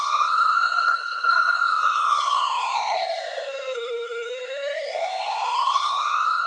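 A siren wailing, its pitch rising and falling slowly: it climbs, sinks back, and climbs again, with a faint click about three seconds in.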